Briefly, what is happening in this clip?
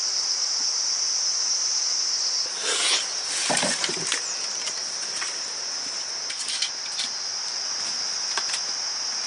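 Insect chorus, a steady high-pitched trilling drone.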